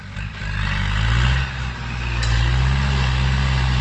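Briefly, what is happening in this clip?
Kubota compact tractor's diesel engine working under load while its front blade pushes dirt, the engine note rising and falling as it works.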